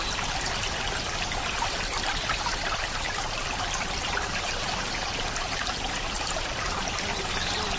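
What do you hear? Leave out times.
Steady sound of flowing water, a trickling stream running without a break.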